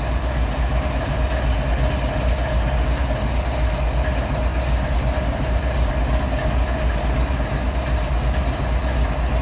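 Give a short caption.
GE ES44AC diesel-electric locomotive's GEVO-12 V12 diesel idling steadily: a deep, even rumble with a constant hum above it.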